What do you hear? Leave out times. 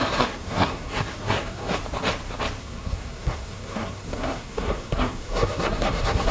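Paintbrush strokes on a stretched canvas.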